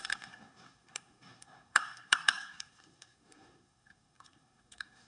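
Metal parts of a Ford flathead fuel pump clicking and clinking as the pump body, diaphragm and rocker-arm linkage are handled during reassembly, with three sharp clicks close together about two seconds in, then fewer and fainter ones.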